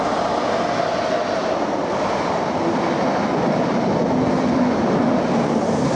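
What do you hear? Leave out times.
Greater Anglia Class 90 electric locomotive with its coaches and driving van trailer running non-stop through the station.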